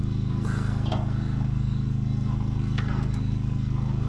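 Pickup truck's engine idling steadily, with a few faint knocks about one and three seconds in.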